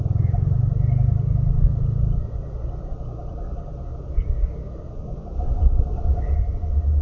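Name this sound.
motorcycle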